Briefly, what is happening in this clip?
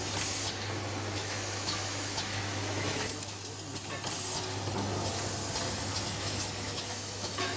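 Automatic screw-driving machine running with a steady low hum, under a busy, irregular clatter of small clicks and rattles from plastic electrical boxes being handled in a metal bin and set into the machine's fixtures.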